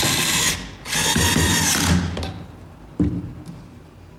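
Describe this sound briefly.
Cordless drill/driver running in two short bursts, driving a screw into a security camera's mount.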